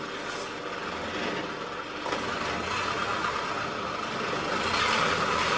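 Long-tail boat engine running as the boat travels along a canal, growing louder toward the end.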